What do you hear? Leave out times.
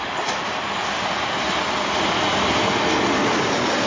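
Freight train passing.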